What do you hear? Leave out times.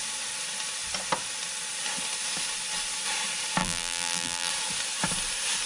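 Beef sizzling as it browns in the stainless inner pot of an electric pressure cooker, a steady hiss. A spoon scrapes and taps against the pot over and over as the meat is stirred.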